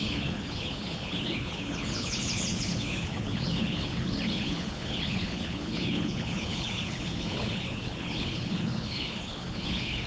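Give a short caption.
Dawn chorus of many birds singing at once, a dense overlapping chatter.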